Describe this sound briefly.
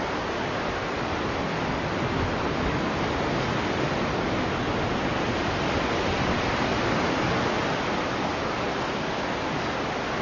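Steady, loud rushing noise with no pitch or rhythm, holding level throughout.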